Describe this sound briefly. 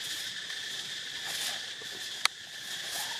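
Steady high insect chorus.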